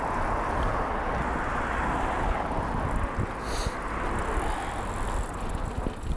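Road traffic on a busy main road heard from a moving bicycle: tyre and engine noise swells and fades as vehicles pass, over a steady low rumble, with one brief sharp click about three and a half seconds in.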